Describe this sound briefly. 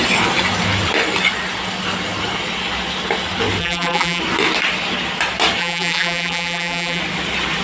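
Tomato gravy sizzling in a frying pan as fried potato cubes are pushed in off a plate with a spoon and stirred. A steady sizzle, with scattered sharp clicks and scrapes of the spoon against the plate and pan.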